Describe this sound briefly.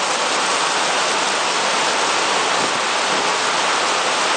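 Tepo-auto TP901 tunnel car wash running, with water jets spraying and rotating brushes turning over a car: a steady hiss of spray that holds at an even level.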